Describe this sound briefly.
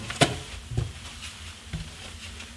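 Footsteps on old wooden boards, the timber creaking and knocking irregularly under each step.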